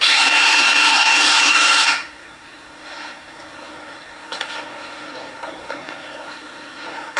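A small electric motor in the foam RC jet whirs loudly at one steady pitch for about two seconds, starting and stopping abruptly. After it, the foam airframe is handled, with a few faint knocks and two sharper clicks near the end.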